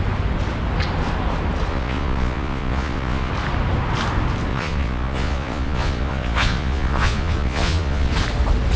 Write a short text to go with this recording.
“Outdoor market on Saturday afternoon with light rain at the time of covid19”: Soundwalk, Chapter CLX of Ascolto il tuo cuore, città. I listen to your heart, city. Saturday, March 6th, 2021. Walking in the outdoor market at Piazza Madama Cristina, district of San Salvario, four months of new restrictive disposition due to the epidemic of COVID19. Start at 3:47 p.m. end at 4:05 p.m. duration of recording 17'39”, The entire path is associated with a synchronized GPS track recorded in the (kml, gpx, kmz) files downloadable here: